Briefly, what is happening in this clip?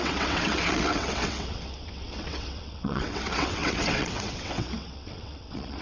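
Crumpled newspaper packing rustling and crinkling as a hand digs through it inside a shipping box, in about three spells with short, quieter pauses between.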